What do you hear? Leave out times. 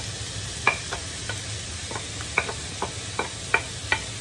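Shrimp, egg and onion sizzling steadily in a frying pan, while a wooden spatula pushes cooked rice off a plate into the pan.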